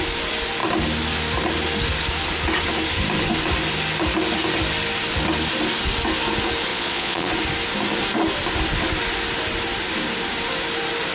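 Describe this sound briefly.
Sliced onions frying in coconut oil in a metal pan with a steady sizzle.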